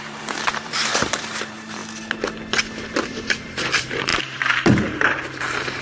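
Ice hockey sounds: skates scraping on ice and sharp knocks of sticks and puck, over a low steady hum. The loudest is a heavy thud about four and a half seconds in.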